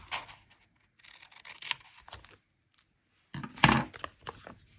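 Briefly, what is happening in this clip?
Close-up paper sounds: stickers peeled from their backing with tweezers and paper rustled and pressed into a journal, in on-and-off bursts of crackly rustling with small clicks.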